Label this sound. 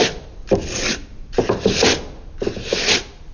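sanding block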